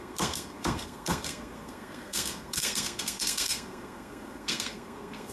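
A paint marker tapped and dabbed against the wall: a string of sharp, irregular taps, with a quick run of them about two and a half seconds in.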